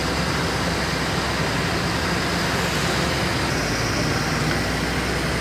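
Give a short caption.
Cabin noise of a moving vehicle.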